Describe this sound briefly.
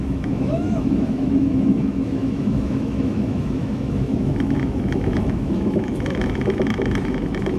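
A State Railway of Thailand sleeper train running, heard from inside the carriage: a steady low rumble of the moving train.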